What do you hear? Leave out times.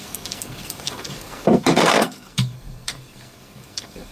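Small metal clicks and clinks of screws and a screwdriver being worked on a Ford Model A distributor's points plate while its points block is unscrewed and refitted.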